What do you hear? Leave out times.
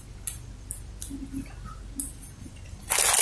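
Plastic crinkling in four short bursts, with scattered light clicks and taps in between.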